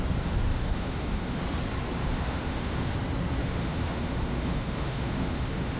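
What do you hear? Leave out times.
A loud, steady rushing noise, like static or surf, with no tune or beat.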